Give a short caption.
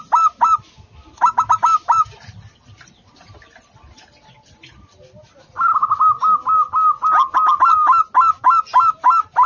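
Local zebra dove (perkutut) giving its aggressive male call.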